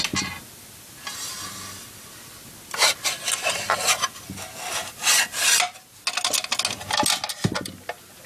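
Rubbing and scraping handling noise as a hand moves among the test leads inside a metal instrument carrying case, in irregular bunches with a sharper knock about six seconds in.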